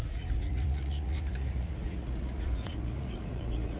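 Suzuki Swift 1.3 petrol four-cylinder engine running under way, heard from inside the cabin as a steady low drone together with road rumble.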